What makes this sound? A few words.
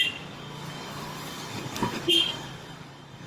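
traffic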